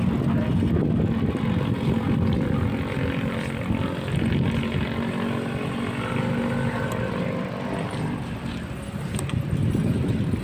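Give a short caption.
Steady rumble of wind and tyre noise from a BMX bike riding along a concrete street.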